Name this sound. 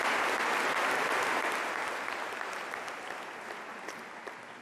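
applause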